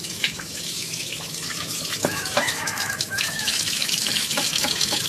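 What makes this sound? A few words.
tap water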